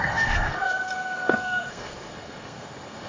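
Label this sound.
rooster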